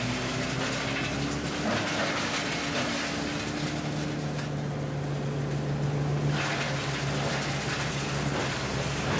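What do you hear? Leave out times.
Tractor engine running under load as it drives a tractor-mounted branch shredder with a side feeder, chewing through pruned lemon-tree branches: a steady crackling and snapping of wood over the engine hum.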